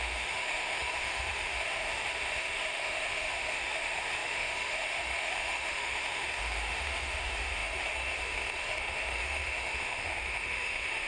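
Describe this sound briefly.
Mercedes-Benz E63 AMG driven at speed on a track, heard from a hood-mounted camera: a steady drone of engine, road and wind noise, with an uneven low wind rumble on the microphone and no clear rise or fall in revs.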